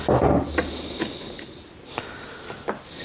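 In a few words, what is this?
hammer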